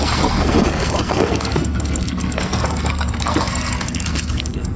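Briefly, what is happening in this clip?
A hooked trout splashing and thrashing at the water's surface as it is reeled in close to shore, with a steady low hum underneath.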